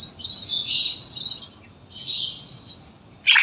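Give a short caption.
Yellow-vented bulbul (trucukan) calling.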